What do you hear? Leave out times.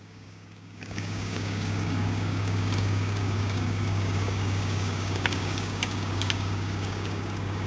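Farm tractor's diesel engine running steadily under load as it drags a log up a hill.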